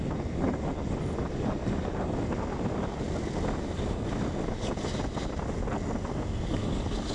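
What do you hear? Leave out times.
Wind rushing over the microphone of a camera on a moving vehicle, mixed with steady road and engine noise.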